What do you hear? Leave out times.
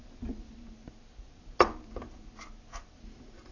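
Small metal parts of a folding knife being handled during disassembly: scattered light clicks and taps.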